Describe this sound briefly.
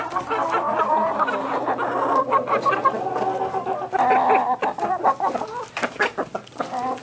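A flock of hens clucking continuously while they feed, with many quick sharp taps of beaks pecking at crisp pork crackling pieces on the ground.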